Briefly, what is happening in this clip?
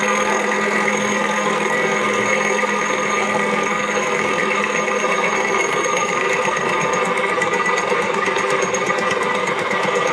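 Metal lathe running steadily as a tool bit faces a cast aluminum blank.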